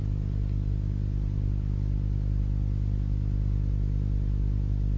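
A steady low droning hum with many even overtones, unchanging in pitch and level throughout.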